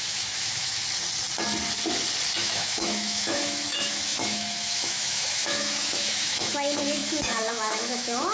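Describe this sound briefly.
Shallots, tomatoes and dried red chillies sizzling in hot oil in an iron kadai.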